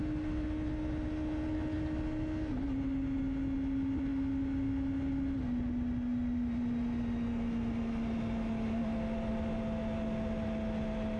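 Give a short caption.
Kawasaki Ninja ZX-25R's 250 cc inline-four accelerating hard through the gears.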